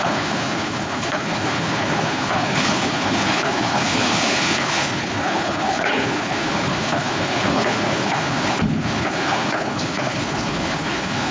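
A cleaver slicing through a carrot and knocking on a wooden chopping block, one sharp chop about every second, coming quicker in the last few seconds.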